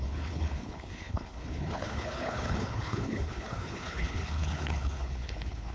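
Volvo XC90 SUV's engine running under load as it drives on snow, its pitch rising and falling in the middle.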